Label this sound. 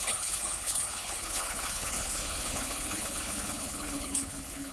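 tractor engine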